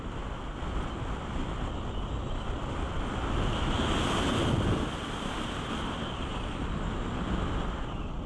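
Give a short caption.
Rushing airflow over a Musger MG12a glider in flight, buffeting the on-board camera's microphone, swelling and easing a few times.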